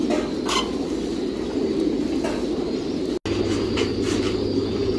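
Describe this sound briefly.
A large flock of caged pigeons cooing all at once, a dense, steady murmur. Scattered short clicks and chirps sound over it.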